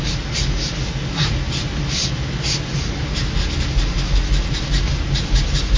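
A marker nib scratching across paper in quick, short hatching strokes, faint and irregular, a couple of strokes a second.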